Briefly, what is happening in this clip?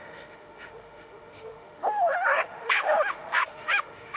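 Dogs barking and yipping in play.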